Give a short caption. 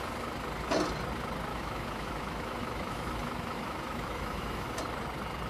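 Scania P270 truck's diesel engine running steadily while its loader crane is worked, with a steady high whine over the engine.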